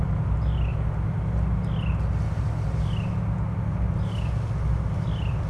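A bird repeating a short, high call that falls in pitch, about once a second, over a low steady rumble.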